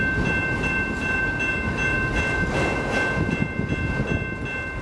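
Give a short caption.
Freight train of autorack cars rolling past close by: a heavy rumble of steel wheels on rail with frequent knocks and clatter.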